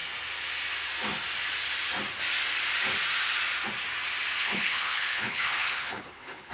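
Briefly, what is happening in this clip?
Hunslet Austerity 0-6-0 steam locomotive starting away with its cylinder drain cocks open: a loud hiss of steam over slow exhaust beats that gradually quicken.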